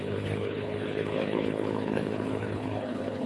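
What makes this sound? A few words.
engine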